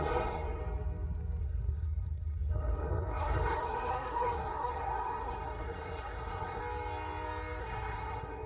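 Diesel locomotive's air horn sounding a chord of several notes as the train approaches. A short blast comes at the start, then a long blast from about two and a half seconds in until near the end, over a steady low rumble.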